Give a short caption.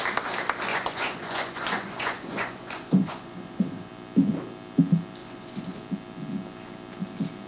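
Audience applauding.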